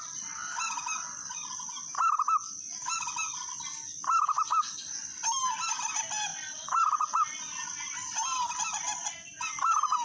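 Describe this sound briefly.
Zebra dove (perkutut) cooing.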